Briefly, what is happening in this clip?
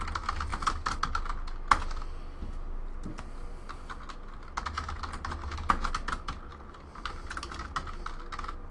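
Typing on a computer keyboard: quick, irregular runs of faint key clicks with a couple of short pauses.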